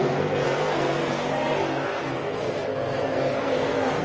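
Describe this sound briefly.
A dirt late model race car's V8 engine running hard laps. Its note swells and falls back again and again as the car goes round the track, and dips briefly as the driver lifts off.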